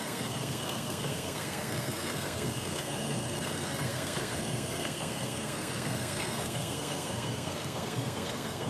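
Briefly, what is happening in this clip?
Thread book-sewing machine running steadily as folded signatures are fed in and sewn into book blocks: a continuous, even mechanical noise.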